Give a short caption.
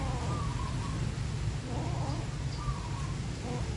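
Cats eating rice off plates: a few faint clicks of chewing and plate contact.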